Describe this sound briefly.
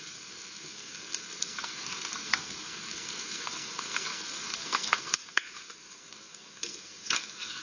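Steady hiss with scattered light clicks and taps as wooden chopsticks, a plastic tray of shirasu and an aluminium mess tin are handled.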